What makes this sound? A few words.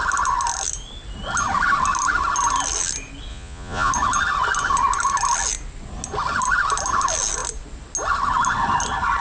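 fishing reel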